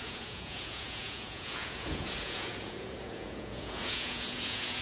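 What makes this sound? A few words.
air gun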